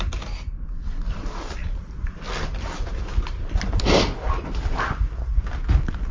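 A film camera being handled on a small tripod and fired: a string of mechanical clicks and rustles, the loudest about three and a half seconds in.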